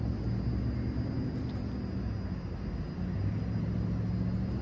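Steady low rumble of road traffic, cars' engine and tyre noise blending into a continuous hum.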